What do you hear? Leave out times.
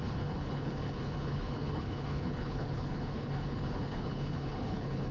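Quest Kodiak's single turboprop engine and propeller running steadily at low power during the landing flare, a constant low hum with a faint high turbine whine.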